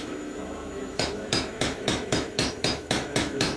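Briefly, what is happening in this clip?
Hammer driving a wheel bearing into a mini bike hub through a seal installer.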